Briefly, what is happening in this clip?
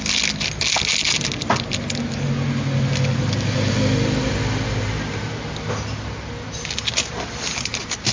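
Replacement cylinder head gasket and valve stem seals being handled in their plastic packaging: plastic crinkling and rustling, with many sharp clicks and small clinks of the seals inside the bag.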